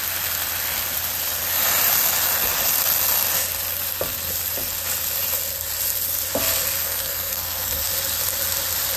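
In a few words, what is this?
frying food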